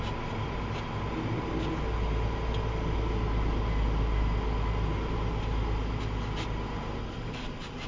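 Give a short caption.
Truck engine running steadily while driving over a snow-packed road, heard from the hood, with tyre and road noise and scattered short knocks and rattles.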